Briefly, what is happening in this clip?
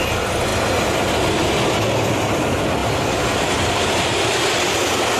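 Freight train of loaded fuel and gas tank wagons rolling past at speed.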